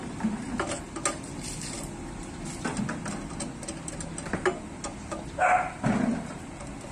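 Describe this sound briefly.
Scattered sharp metal clicks and taps from pliers working on a small generator engine's parts.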